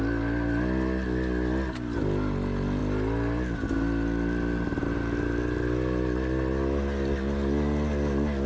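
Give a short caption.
Dirt bike engine running loud while being ridden slowly over rough trail.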